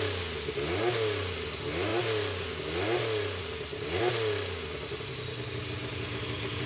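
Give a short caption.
Porsche 962C's twin-turbocharged flat-six engine idling steadily.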